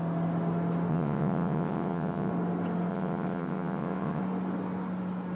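Cabin noise of a Peugeot 3008 being driven through corners: a steady low engine drone with road and tyre noise over a rough surface.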